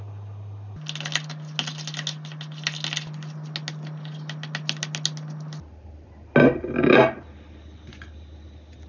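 Light, rapid, irregular clicks of typing on a keyboard for several seconds. These are followed by two loud, sharp knocks about half a second apart.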